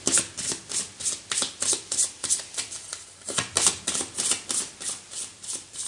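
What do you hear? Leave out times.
A deck of Lenormand fortune-telling cards being shuffled by hand.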